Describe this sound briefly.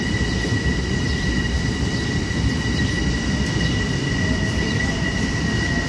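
M7 electric multiple-unit train pulling out of the station.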